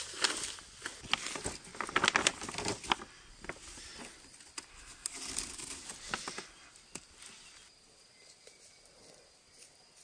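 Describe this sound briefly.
Plastic sheeting crinkling and crackling irregularly as a rope is pulled and tied around a shelter's cover.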